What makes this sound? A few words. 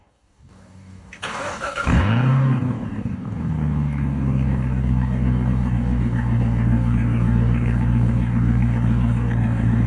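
car engine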